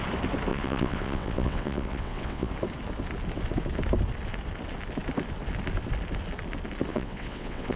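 Bicycle tyres rolling over a path strewn with winter grit, giving a steady rumble peppered with many small crackles and clicks, with wind buffeting the microphone.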